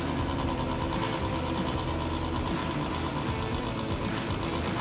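Hydraulic torque drive head running steadily as it screws a helical pier shaft down into the soil, a continuous mechanical whirr with a fast, even pulse.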